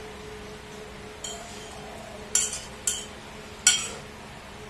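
Metal spoon clinking against a ceramic plate as food is scooped up: about five short, sharp clinks at uneven intervals, the loudest a little before the middle, over a steady low hum.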